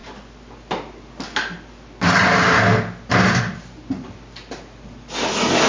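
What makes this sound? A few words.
tool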